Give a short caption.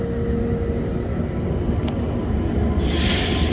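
New Flyer C40LFR natural-gas transit bus pulling in, its engine rumble growing louder as it approaches.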